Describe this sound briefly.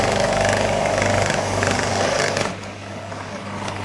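Electric food processor running with its grating disc shredding carrots, a steady motor hum under a loud grinding.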